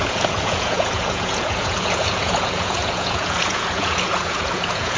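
Fast, rain-swollen creek water rushing steadily.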